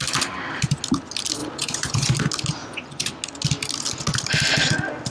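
Typing on a computer keyboard: an irregular run of quick keystrokes, with a short hiss near the end.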